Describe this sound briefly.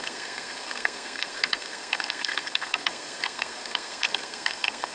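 Grain weevil (Sitophilus granarius) larvae inside barley kernels, picked up by a high-sensitivity sensor.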